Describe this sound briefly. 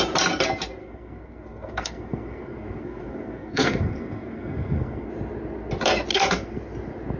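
Metal cutlery and dishes clinking and clattering as they are picked up from a sink and set down one by one.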